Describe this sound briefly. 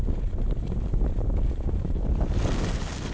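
Wind rushing hard over a pole-held action camera's microphone during a downhill ski run, mixed with the scrape of skis on packed snow.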